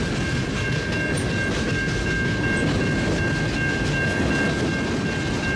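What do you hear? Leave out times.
Freight cars of a long train rolling past close by, steel wheels clattering and rumbling on the rails, with a steady high tone running through.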